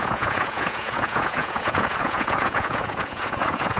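Steady rushing noise of a boat under way, with wind buffeting the microphone.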